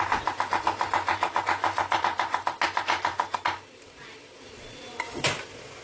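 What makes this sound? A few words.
knife chopping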